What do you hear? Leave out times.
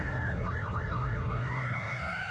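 Vintage fire engine's siren.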